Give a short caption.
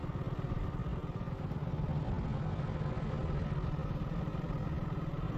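A motor vehicle's engine running on the move, its pitch shifting as the speed changes, over steady road and wind noise.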